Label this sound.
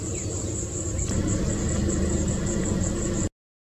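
insect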